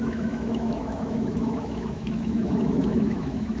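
Shallow stream flowing over a gravel bed, a steady sound of running water.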